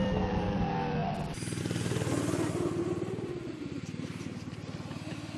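Snowmobile engine running with a rapid firing pulse. The sound changes abruptly about a second in, then slowly fades.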